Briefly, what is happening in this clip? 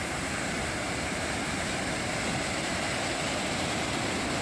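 Small sea waves breaking and washing up a sandy beach at high tide.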